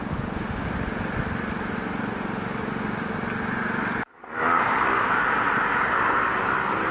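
Steady outdoor ambience with distant road traffic. The sound cuts out for a moment about four seconds in, and a slightly louder steady hiss follows.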